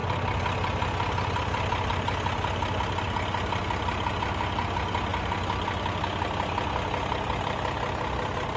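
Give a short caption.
Underfloor diesel generator engine of a KiHa 183 series diesel railcar running steadily, heard close to the engine and its turbocharger. The engine is making electricity for the train's onboard power.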